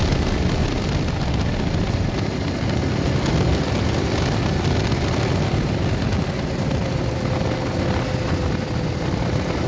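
Yamaha MT-15 motorcycle's single-cylinder engine running steadily on the move, with rushing wind and road noise over the handlebar-mounted microphone.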